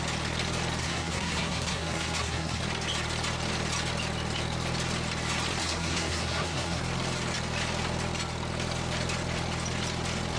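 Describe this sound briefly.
Farmall Super MTA tractor's four-cylinder engine running steadily under load while pulling a side delivery rake, with rattling from the rake.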